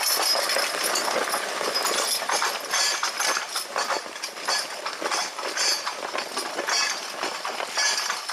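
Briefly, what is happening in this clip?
Team of Percheron draft horses pulling an Oliver 23A horse-drawn sulky plow through the soil: hoofbeats mixed with the clatter of harness and the plow's steel frame.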